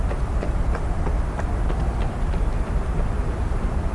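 Runners' footsteps passing, light taps a few times a second, over a steady low rumble.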